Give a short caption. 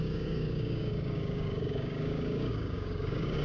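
Bajaj Pulsar RS200's single-cylinder engine running under way.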